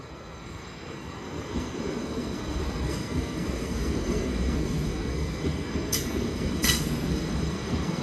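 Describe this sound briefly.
South Western Railway electric multiple unit running through the station at speed without stopping.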